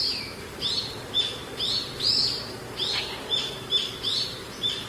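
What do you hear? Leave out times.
Small birds chirping continuously.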